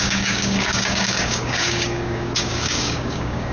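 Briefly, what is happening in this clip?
Wooden chopsticks clicking and tapping against plastic takeout containers and a paper food box, a quick irregular run of light clicks.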